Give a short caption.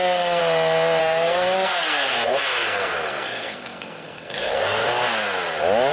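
Stihl two-stroke chainsaw bucking a log.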